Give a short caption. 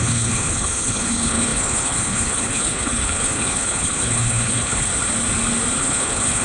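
Steady high-pitched hiss, strongest in a narrow high band, with a faint low hum underneath.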